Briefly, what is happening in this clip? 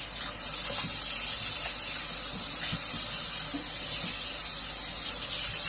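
Kitchen tap running steadily into a stainless steel sink while pieces of meat are rinsed by hand under the stream, with a couple of faint knocks from handling.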